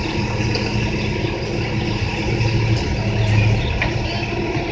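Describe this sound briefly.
Backhoe loader's diesel engine running steadily.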